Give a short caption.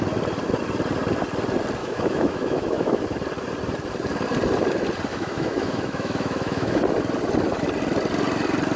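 Motorcycle engine running as it rides over a rough dirt track, its note rising and falling with the throttle, with knocks and rattles from the bumps.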